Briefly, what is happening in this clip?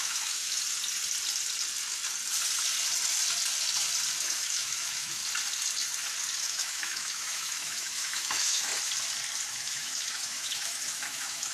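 Seasoned fish fillets frying in hot olive oil in a non-stick pan: a steady sizzle.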